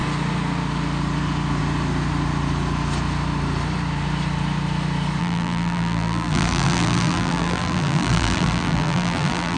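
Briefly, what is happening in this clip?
Cub Cadet 3X 30 HD three-stage snow blower running steadily under load.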